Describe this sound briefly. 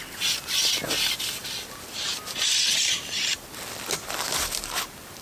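Nylon body of a Eureka Midori 1 tent rustling and crinkling in spells as its poles are slid along it during pitching, with a few sharp clicks from the poles.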